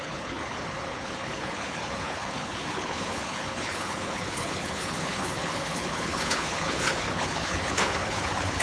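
Steady mechanical rumble and hum of a moving escalator and the surrounding machinery, with several sharp, irregular clicks in the second half.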